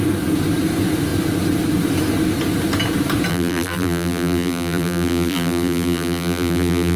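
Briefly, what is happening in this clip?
Steady low hum and rumble of a running kitchen appliance.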